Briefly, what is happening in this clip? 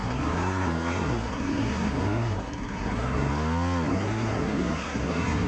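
Enduro dirt bike engine revved up and down again and again under blips of the throttle while climbing a rocky trail.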